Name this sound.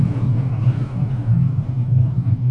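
rumble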